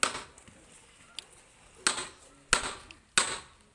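Hammer striking steel: one sharp metal-on-metal blow near the start, then four more about two-thirds of a second apart, each with a brief high ring.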